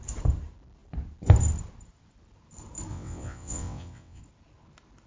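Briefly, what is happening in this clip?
Small bell on a cloth cat toy jingling in several short, bright bursts as a kitten bats and grabs at the toy.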